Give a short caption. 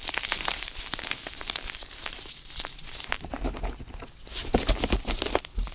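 Blocks of chalk squeezed and crumbled between bare hands into loose powder.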